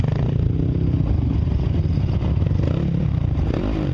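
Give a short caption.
Dirt bike engine revving hard and unevenly as the trail bike is forced over a log, the pitch rising and falling with the throttle.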